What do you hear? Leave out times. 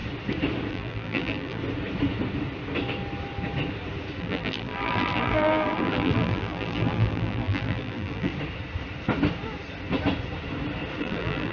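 Keikyu 1500-series electric train running, heard from inside the cab: steady running noise and hum.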